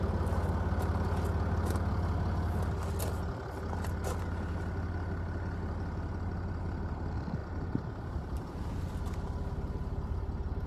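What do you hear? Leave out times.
Jaguar XF's 3.0-litre V6 turbodiesel idling steadily with a low, even hum.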